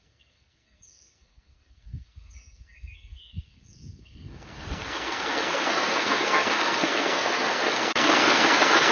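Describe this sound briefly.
Short, repeated bird chirps over near-quiet.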